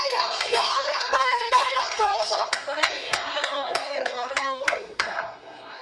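A woman singing and calling out fervently through a microphone, with steady hand clapping in time, about two to three claps a second. The clapping and voice stop about five seconds in.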